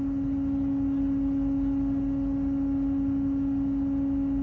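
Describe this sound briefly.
Car ferry's engines running with a steady drone on one deep hum.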